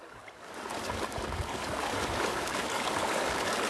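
Fast river current rushing over a shallow, choppy riffle: faint at first, rising to a steady rush about a second in.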